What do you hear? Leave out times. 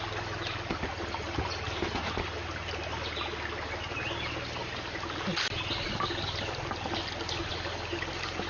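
Shallow stream trickling over rocks, with irregular splashes and sharp clicks from hands working in the water among the stones.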